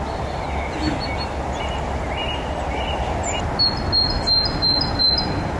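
Small birds chirping and singing, faint short high calls throughout and a louder run of quick high chirps in the second half, over a steady low background rumble.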